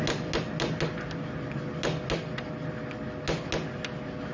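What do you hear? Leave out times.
Hammer blows on a steel sleeve driving a drive sprocket onto a small engine's sprocket shaft: sharp metal-on-metal strikes, often in quick pairs or clusters, irregularly spaced.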